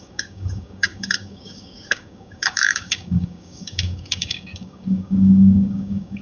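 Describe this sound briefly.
Plastic drink bottle being handled and its screw cap twisted open.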